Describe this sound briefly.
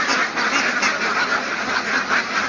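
A large flock of caged laying ducks quacking continuously, many calls overlapping at once.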